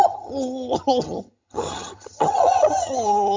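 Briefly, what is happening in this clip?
Men's stifled laughter: short choked laughs.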